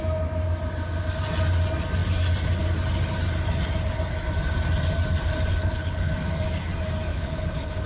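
Diesel freight locomotive passing close and moving away: a steady engine rumble with held whining tones over the noise of wheels on the rails.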